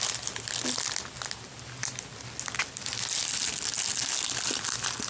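Plastic zip-lock bag crinkling and rustling in irregular bursts as it is handled and squeezed. It goes quieter about one to two and a half seconds in, then the crinkling picks up again.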